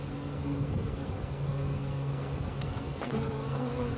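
Honey bees humming from a frame crowded with bees lifted out of an open hive, a steady low drone.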